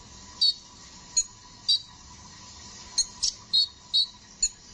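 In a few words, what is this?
sunbird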